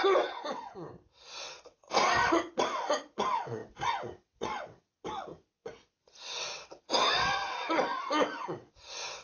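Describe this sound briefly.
A person coughing over and over in fits: runs of short, rapid coughs, with brief quieter pauses between the fits.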